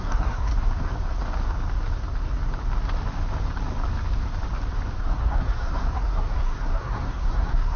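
Car rolling slowly along a gravel driveway: its tyres crackle and crunch on the loose stones over a steady low drone.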